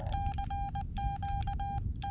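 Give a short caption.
Receiver audio from a Xiegu X6100 HF transceiver.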